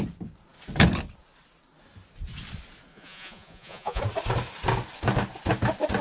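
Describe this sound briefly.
Hens clucking.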